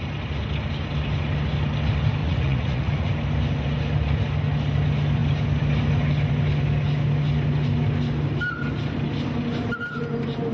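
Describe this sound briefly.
A diesel locomotive's engine runs steadily under load as it approaches and passes, towing a train.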